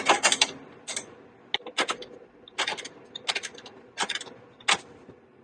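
A box-end wrench working a 10 mm bolt loose: short groups of sharp metallic clicks and clinks, coming every half second to a second as the wrench is swung and reset.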